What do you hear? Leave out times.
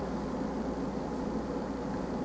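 Steady background hum and hiss, with a few faint clicks as a plastic action figure is turned over in the hands.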